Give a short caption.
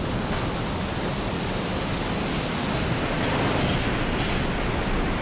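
Tornado winds blowing in a loud, steady rush.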